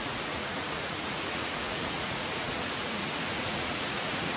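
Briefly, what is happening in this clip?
Steady rushing of a waterfall, water pouring down a rock face in an even hiss.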